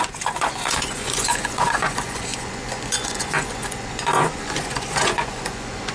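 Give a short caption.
Irregular clicks, knocks and light clatter of an opened battery charger being handled and turned over: its circuit board, metal heatsink plates, plastic case and wires knocking together.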